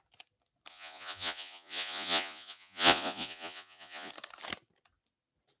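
Trading-card pack wrapper crinkling as it is torn open and handled. The crinkling starts about a second in, is loudest about three seconds in, and stops near the end.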